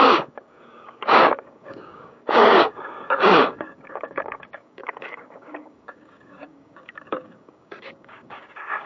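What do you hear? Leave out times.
Hands handling an action camera right at its microphone.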